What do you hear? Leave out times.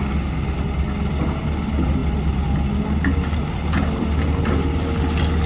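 Excavator's diesel engine running steadily under load, with scattered sharp metallic clanks and knocks as it works.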